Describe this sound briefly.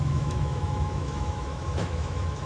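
Rheem 80% efficiency gas furnace running with a steady low rumble and a faint steady whine.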